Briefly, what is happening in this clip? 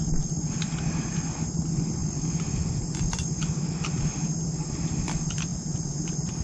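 Steady high-pitched drone of insects in dense undergrowth, with scattered sharp clicks and knocks close by.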